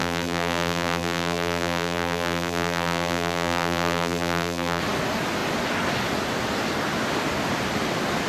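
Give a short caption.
Waterfall: a loud, steady roar of falling water that holds even throughout.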